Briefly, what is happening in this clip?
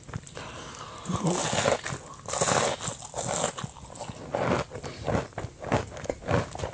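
Close-up chewing of crispy deep-fried food, breaded cutlet and hash brown, heard through an in-ear binaural microphone.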